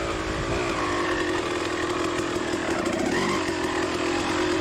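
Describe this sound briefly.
Suzuki RM250 single-cylinder two-stroke dirt bike engine under way on a trail.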